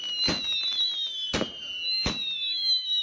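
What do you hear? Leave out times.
Fireworks going off in a barrage.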